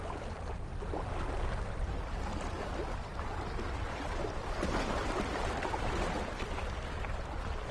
講美村, Baisha Township - Wave and tidal
Wave and tidal, At the beach
Zoom H6 + Rode NT4